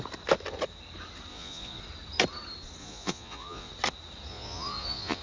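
A steady high insect trill, with about eight sharp knocks at irregular intervals over it.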